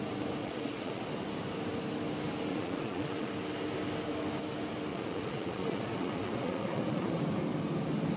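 Machinery on a steel drum production line running steadily: an even mechanical rush with a faint steady hum under it.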